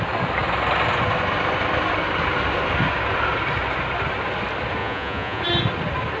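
Steady street traffic noise, with a short vehicle horn toot near the end.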